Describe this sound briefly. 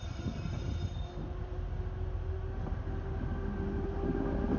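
Narrow-gauge diesel locomotive running slowly into a station, its engine a low rumble that grows louder as it draws near. Its wheels squeal on the curve.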